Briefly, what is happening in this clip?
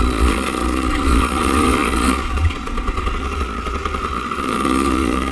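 Enduro dirt bike's engine being ridden over a rough trail, revving up and down again and again with the throttle, over a constant low rumble.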